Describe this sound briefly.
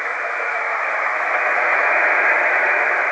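Steady receiver hiss from a Yaesu FT-847 transceiver's speaker, tuned to the VO-52 satellite's SSB downlink with no station coming through, the noise held to a narrow band by the SSB filter.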